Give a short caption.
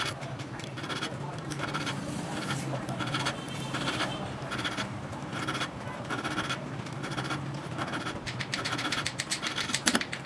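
Jeweler's bench work on a small 18k gold ring: metal scraping and clicking.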